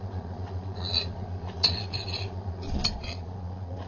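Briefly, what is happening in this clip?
Metal spoon clinking and scraping against a ceramic plate now and then while eating, over a steady low hum.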